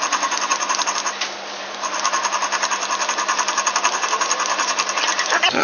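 Hand-cranked drill turning a twist bit into oak: a fast, even mechanical clicking whir of the turning drill and the bit cutting, with a brief pause about one and a half seconds in before the cranking resumes.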